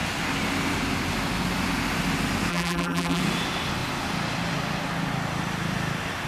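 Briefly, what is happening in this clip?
Motor vehicle running.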